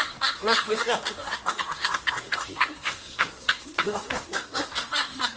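Two people laughing hard together in quick, repeated ha-ha bursts.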